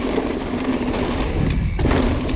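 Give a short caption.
Mountain bike descending a dry dirt trail: continuous tyre rumble and rattling of the bike over dirt and rocks, with wind on the microphone. The rear freehub buzzes steadily as the bike coasts.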